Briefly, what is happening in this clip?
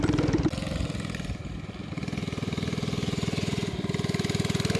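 Small engine of a motorized drift trike running and revving, rising and falling in pitch as the trike drifts.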